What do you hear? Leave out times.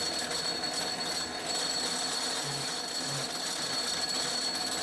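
Belt-driven Atlas metal lathe running under power during a light threading pass in steel: a steady mechanical whine of motor, belts and gearing.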